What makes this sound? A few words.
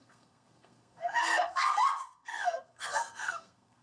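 laughter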